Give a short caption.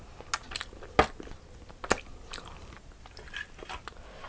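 Close-miked eating: a person biting and chewing curry-soaked mutton and rice, with many small crunches and wet clicks at an irregular pace.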